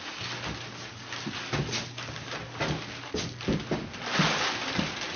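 Wood shavings and a plastic feed-style bag rustling and crinkling as the shavings are shaken out of the bag and spread by hand over a wooden floor, in a run of short scuffs and crackles with a longer pouring hiss near the end.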